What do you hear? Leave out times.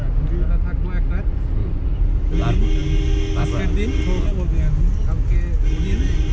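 Steady low engine and road rumble of a moving car heard from inside its cabin.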